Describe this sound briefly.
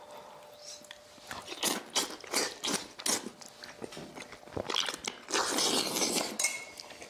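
Close-miked eating: a braised goat head dressed in chili oil being pulled apart by hand and chewed.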